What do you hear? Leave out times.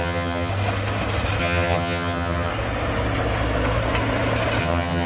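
LiuGong bulldozer's diesel engine running steadily under load, a low constant note with occasional short knocks.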